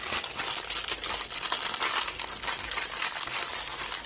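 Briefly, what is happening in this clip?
Plastic packaging of a Funko Soda vinyl figure crinkling steadily as hands pull open its black plastic bag and unwrap the clear plastic wrap inside.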